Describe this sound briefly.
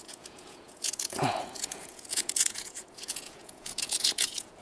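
Straps and buckles being fastened to fix a swag tent to its stretcher-bed frame: scattered small clicks and fabric rustles.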